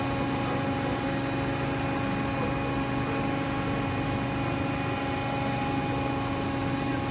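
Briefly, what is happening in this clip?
Hydraulic machinery running steadily: a constant hum made of several steady tones, with no change over the whole stretch.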